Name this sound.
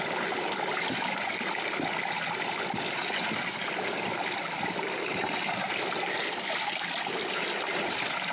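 spring water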